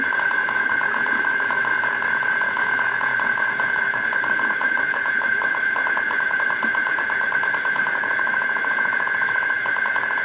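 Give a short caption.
H0-scale model steam locomotive running on the layout.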